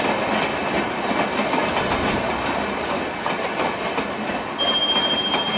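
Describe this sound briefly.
A train running along the rails, a steady dense rumble and rattle.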